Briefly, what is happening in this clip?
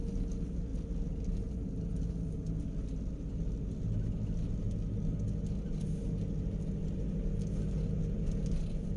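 Steady engine hum and road rumble of a vehicle driving, heard from inside the cab.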